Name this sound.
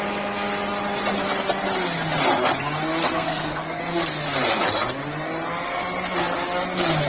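juicer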